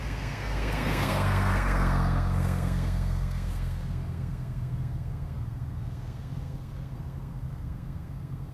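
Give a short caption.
Steady low hum of an idling car engine.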